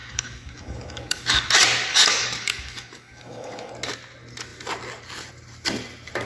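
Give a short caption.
Irregular clicks, knocks and rubbing from a plastic fuel pump canister, its tubing and a cordless drill being handled.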